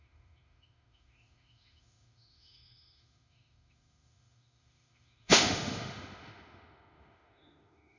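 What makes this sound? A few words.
rifle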